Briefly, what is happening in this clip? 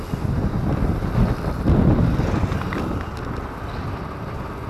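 Heavy wind buffeting on the microphone of a camera riding on a moving motorcycle, gusting louder and softer, over road and traffic noise.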